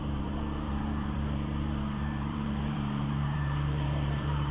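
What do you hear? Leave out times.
Engine running at a steady speed, a constant even hum.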